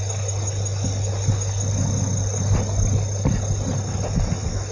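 Insects, crickets or the like, chirping steadily in a high pitch, with a few soft thumps of footsteps through grass on the bank.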